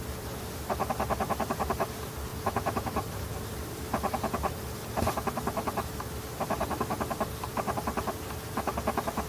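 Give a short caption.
A small animal's calls.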